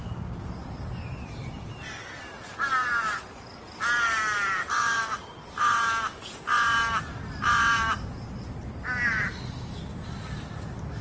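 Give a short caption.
A crow cawing.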